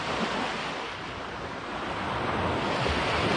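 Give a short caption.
Caribbean Sea surf.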